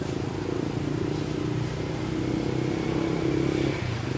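A steady low engine drone that shifts slightly in pitch, with a faint thin whistle in the middle.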